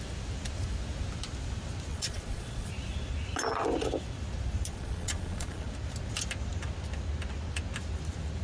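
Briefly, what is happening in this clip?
Light scattered clicks and metallic clinks of a small screwdriver working the TCC solenoid's electrical connector and retaining clip loose on a 4R70W transmission valve body.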